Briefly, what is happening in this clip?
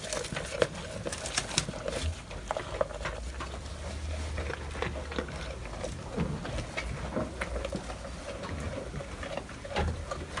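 Goat eating from an enamel bowl: irregular soft munching with scattered small clicks and patter as it chews and noses the food.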